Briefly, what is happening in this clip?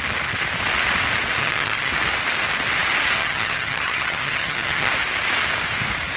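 Heavy rain pouring down steadily, a dense even hiss.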